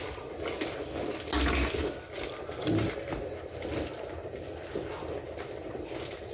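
Kitchen water sounds, with a dull thud about one and a half seconds in and a softer one about a second later.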